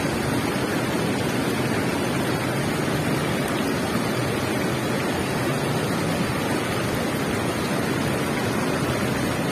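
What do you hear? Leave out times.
Steady, even rushing of a waterfall and the river running below it.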